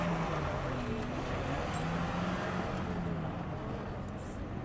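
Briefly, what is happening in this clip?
A car engine held at high revs while drifting on loose dirt, with the hiss and spray of spinning tyres throwing up dirt.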